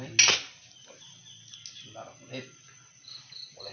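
A machete blade gives one sharp metallic clank about half a second in, then goes quiet, over crickets chirping steadily in the background.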